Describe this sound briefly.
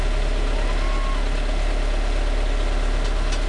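Steady low drone of the sailboat's inboard engine running, heard below deck, with a few faint clicks.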